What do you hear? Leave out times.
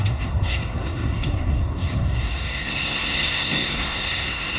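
Handheld angle grinder cutting through half-inch steel rebar.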